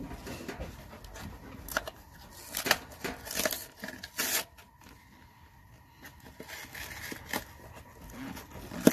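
Cardboard box being handled and its flap torn open: irregular rustles, scrapes and rips, with a sharp rip near the end.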